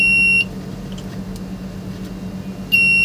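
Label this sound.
buzzer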